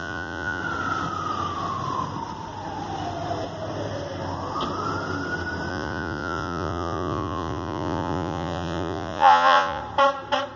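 Fire truck siren wailing, rising and falling slowly twice, over a low engine rumble. Near the end, about four short, loud horn blasts.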